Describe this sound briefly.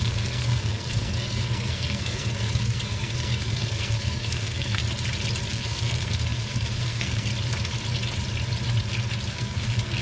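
Prawns sizzling and crackling as they salt-grill in a hot foil-lined tray, with a steady low hum under the crackle.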